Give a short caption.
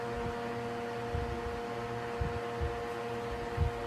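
Steady mechanical hum of room equipment, holding several steady pitched tones, with a few soft low bumps scattered through it.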